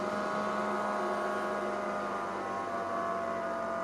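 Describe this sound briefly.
12-volt brushless DC cooling fan running under PWM power: a steady hum of several tones that drift slightly in pitch as the feedback controller adjusts the fan's power to hold a constant airflow.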